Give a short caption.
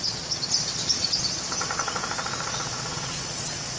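A steady, high-pitched chorus of insects.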